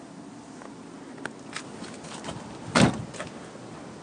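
A Dodge Caravan's front door being shut: a few small clicks and rattles, then one loud bang of the door closing about three seconds in.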